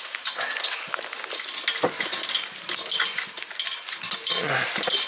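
Irregular light metallic clicks and clinks from hands working the gas bottle's valve and fittings in a motorhome's gas locker, as the gas supply is being turned on.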